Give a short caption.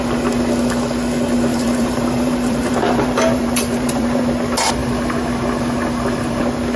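Braised chicken, potatoes and carrots simmering in a covered wok: a steady bubbling under the glass lid.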